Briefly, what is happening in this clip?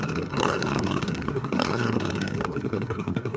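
Harley-Davidson Milwaukee-Eight Softail with a 131-cubic-inch V-twin build, idling with a heavy, pulsing beat.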